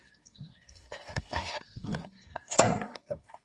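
A few irregular knocks and scrapes of a steel hatch being hung on its hinges and pressed into its frame in a truck's metal box body. The two clearest knocks come about one and a half seconds in and near three seconds in.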